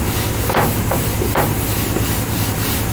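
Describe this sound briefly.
Board eraser rubbing across a classroom board in quick, repeated wiping strokes.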